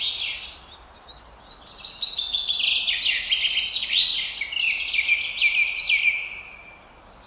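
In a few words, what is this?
bird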